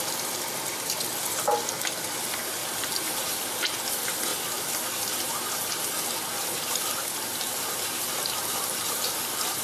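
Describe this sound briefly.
Rolled chicken flautas frying in a skillet of hot oil.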